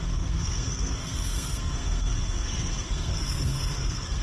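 Insects chirping outdoors in short, repeated trills, over a steady low rumble.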